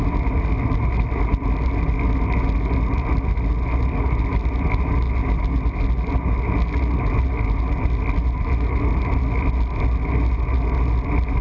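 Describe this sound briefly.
Wind buffeting the microphone of a camera mounted on a moving road bike, with tyre and road noise: a steady, unbroken low rumble.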